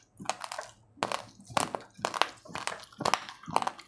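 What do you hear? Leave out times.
Raw, uncooked rice grains being chewed and crunched between the teeth.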